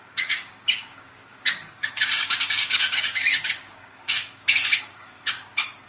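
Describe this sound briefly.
A juvenile brown-throated sunbird ('wiceh trotol') calling in its chattering 'ngeriwik' style. It gives a busy string of sharp, high chirps broken by runs of rapid twittering.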